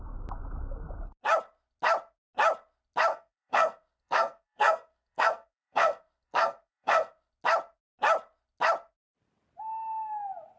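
A low rushing noise cuts off after about a second and a half. Then a puppy barks fourteen times in an even rhythm of about two barks a second, followed by a single owl call that rises and then falls in pitch near the end.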